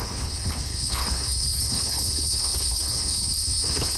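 Insects droning in a steady, high, even hum, with a couple of faint knocks.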